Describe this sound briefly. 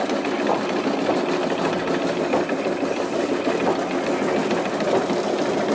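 Water-powered wool carding machine running.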